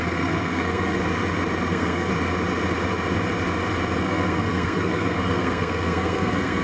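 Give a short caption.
Jet Provost Mk5's Viper turbojet and rushing airflow heard from inside the cockpit.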